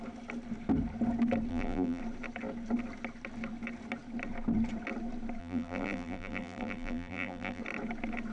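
Water splashing and slapping along the hull of an outrigger canoe under way, with irregular sharp splashes from the paddles biting the water and a steady low hum underneath.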